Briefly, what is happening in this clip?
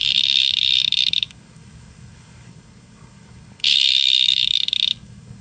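Poison dart frog calling.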